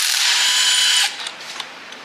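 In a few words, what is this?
impact wrench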